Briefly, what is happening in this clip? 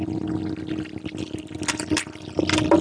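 A small electric motor spins up.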